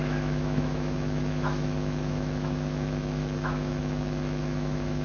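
Steady electrical mains hum with a few faint, short ticks about every two seconds.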